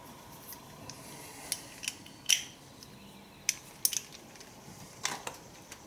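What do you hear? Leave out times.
Scattered metallic clicks and clinks, about a dozen at irregular intervals, from a 3/8-inch-drive ratchet with swivel and 14 mm deep socket being worked onto a PCV valve in the engine bay.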